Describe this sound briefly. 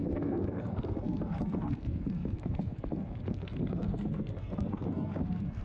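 Dishwasher running, heard from inside the machine: a steady low pump hum under constant spraying and splashing of water, with many small pattering hits.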